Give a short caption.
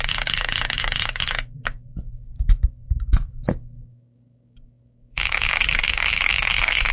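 Fast typing on a stock Gamakay TK75 Pro aluminum 75% mechanical keyboard with KTT Hyacinth linear switches and double-shot PBT Cherry-profile keycaps: long runs of rapid keystrokes broken by short pauses.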